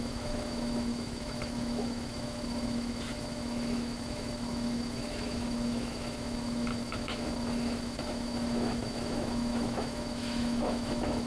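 Steady electrical mains hum on the recording. A few faint taps come as the small metal survival-kit tin is handled.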